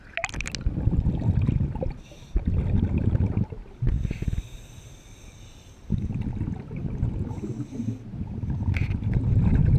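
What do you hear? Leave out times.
Scuba regulator breathing heard underwater.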